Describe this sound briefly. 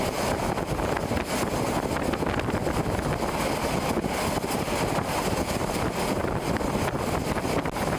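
Steady running noise of a train moving at speed, heard from inside the carriage: wheels on rails and rushing air, without a break.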